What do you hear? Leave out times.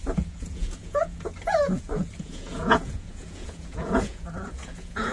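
Three-week-old puppies whimpering and yelping.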